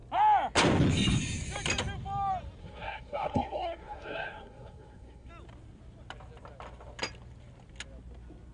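M119 105 mm towed howitzer firing a single round about half a second in: one sharp blast followed by about a second of rolling rumble. A few light clicks follow later.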